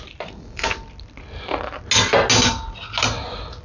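Vinyl wrap film being peeled off a metal grille bar and crumpled by hand: a handful of short, irregular crackles and rustles.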